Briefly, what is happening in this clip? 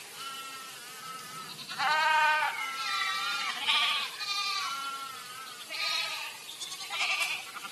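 A flock of goats bleating, many wavering calls overlapping and coming again and again throughout.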